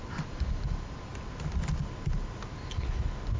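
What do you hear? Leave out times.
Keystrokes on a computer keyboard: irregular typing clicks.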